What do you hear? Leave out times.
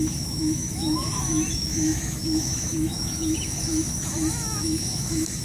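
Outdoor wildlife ambience: a steady low rumble under a high wavering insect drone.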